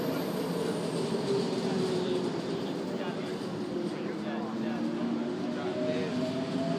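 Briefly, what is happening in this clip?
A SkyTrain rapid-transit train passing at the station.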